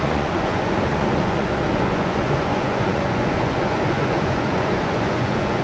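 Shallow river water rushing steadily over rocks below a weir.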